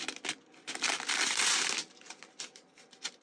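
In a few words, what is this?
plastic bag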